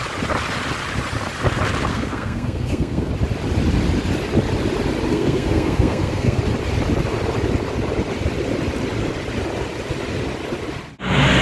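Heavy rain hissing, with an intercity bus's diesel engine running as the bus pulls away. About ten and a half seconds in, the sound cuts off abruptly and jumps to a louder bus engine passing close.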